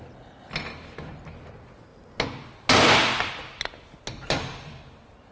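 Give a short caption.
Copper hammer striking the bearing caps of a newly fitted propshaft universal joint held in a vise.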